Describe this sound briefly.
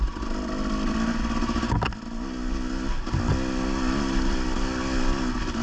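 Husqvarna TE 300 two-stroke dirt bike engine revving up and down under throttle.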